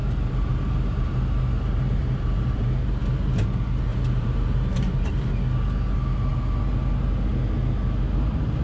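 Tractor engine running steadily under PTO load, heard from inside the cab, as a forage wagon's conveyor and beaters unload chopped alfalfa into a silage bagger. A thin steady whine runs over the engine, and the low hum shifts slightly about eight seconds in.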